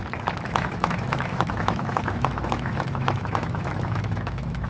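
Audience applauding: a crowd's scattered hand claps, thinning out near the end.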